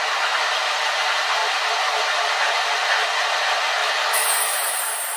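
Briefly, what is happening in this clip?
Drum and bass track in a beatless breakdown: the drums drop out, leaving a steady wash of filtered noise.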